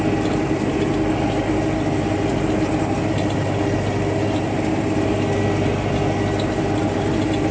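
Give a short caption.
Tractor diesel engine running steadily while pulling a seed drill during soybean sowing.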